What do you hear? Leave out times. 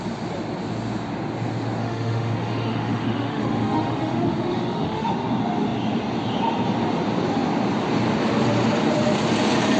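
Keihan 8000 series limited-express train pulling out and accelerating: wheels rumbling, with motor whine rising steadily in pitch.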